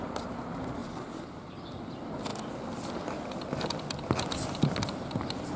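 Steady outdoor background noise, then footsteps on the wooden boards of a pedestrian railway crossing, a scatter of light knocks from about three and a half seconds in.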